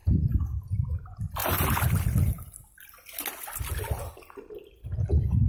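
Water splashing at the side of a boat as a hooked fish is brought in to be landed, loudest about one and a half seconds in, with a sharp click a little later. Low buffeting on the microphone comes and goes throughout.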